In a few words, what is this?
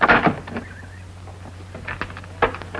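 door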